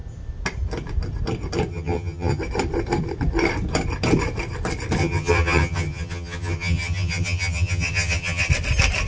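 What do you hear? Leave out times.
Hand paint scraper rasping along a weathered, painted cedar beam in quick repeated strokes, lifting off the flaking paint.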